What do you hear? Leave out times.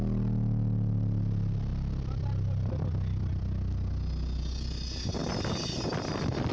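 Car engine heard from inside the cabin, its pitch sliding steadily down as the revs fall.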